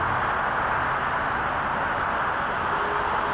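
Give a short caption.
Parrot Mambo mini quadcopter's four small propellers buzzing steadily as it hovers and flies.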